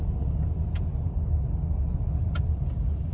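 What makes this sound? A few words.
car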